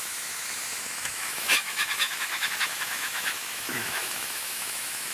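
Smash burgers sizzling on a Blackstone flat-top griddle, a steady hiss. About one and a half seconds in, a metal scraper clicks against the griddle and scrapes across it in a quick run of short strokes as a patty is turned over.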